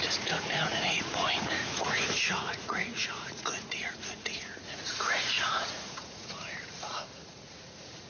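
A man whispering into the microphone at close range, which stops about seven seconds in.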